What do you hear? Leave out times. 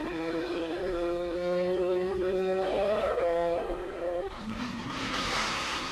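Rally cars at full throttle: engines climbing in pitch with sharp gear changes.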